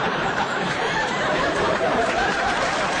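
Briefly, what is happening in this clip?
Audience laughing and applauding steadily.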